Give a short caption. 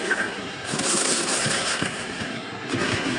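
Downhill race skis running fast on hard, icy snow.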